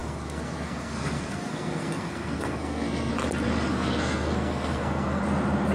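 Steady road traffic rumble that grows gradually louder over the seconds as a vehicle draws near, with a couple of light clicks about two and a half to three and a half seconds in.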